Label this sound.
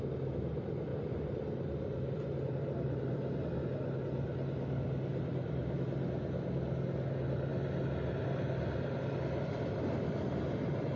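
ship engine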